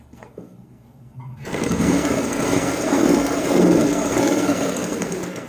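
Sewing machine starting up about one and a half seconds in and running steadily as it stitches over stretched elastic in a waistband, then slowing and stopping near the end.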